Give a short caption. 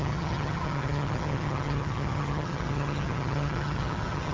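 Farm tractor engine running steadily.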